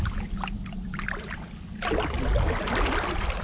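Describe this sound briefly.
Kayak paddle strokes in calm water: irregular splashes and drips as the blades dip and lift.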